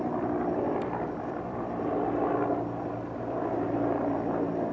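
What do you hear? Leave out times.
Bell UH-1 Huey firefighting helicopter flying overhead.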